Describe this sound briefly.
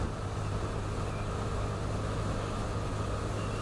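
Small step-through motorbike's engine running steadily at cruising speed, under a constant rush of wind noise on the microphone.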